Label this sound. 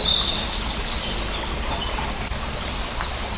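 bird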